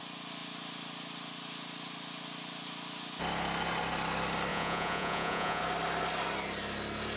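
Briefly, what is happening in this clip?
Toro GW2500i inverter generator running in short takes split by abrupt cuts.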